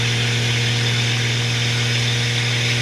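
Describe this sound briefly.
Extra 300L's six-cylinder Lycoming engine and propeller in flight, heard from inside the cockpit as a loud, steady low drone.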